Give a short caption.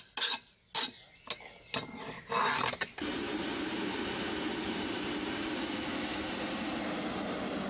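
A small hand file scraped back and forth across the rusty face of an old flat file.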